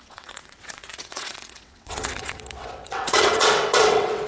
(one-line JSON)
{"title": "Seraing, Belgium - Dead painting", "date": "2017-10-29 14:30:00", "description": "Into a huge abandoned factory, the floor tile is coated with dead painting, coming from the walls and the ceiling. It makes a lot of scales. I'm walking on it.", "latitude": "50.60", "longitude": "5.54", "altitude": "79", "timezone": "Europe/Brussels"}